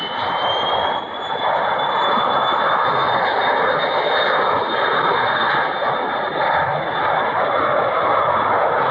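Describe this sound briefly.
Cessna Citation XLS+ business jet's twin Pratt & Whitney PW545C turbofans at takeoff power on the takeoff roll.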